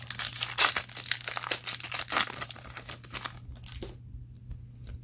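A Pokémon card booster pack wrapper crinkling and tearing as it is ripped open by hand. The crinkling stops about three and a half seconds in, leaving only a few faint rustles.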